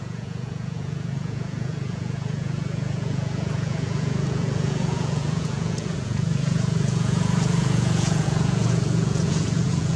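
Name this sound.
engine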